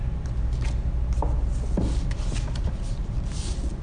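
Hardcover books being slid out of and back into a row on a bookshelf: dust jackets and covers rubbing and rustling, with a couple of light knocks about a second and a half and two seconds in.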